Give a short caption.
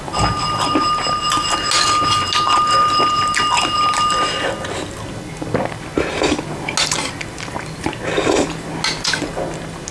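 Eating sounds: a spoon clicking and scraping on a plate, and chewing, heard as scattered sharp clicks.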